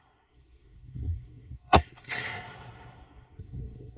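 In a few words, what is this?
muzzleloader rifle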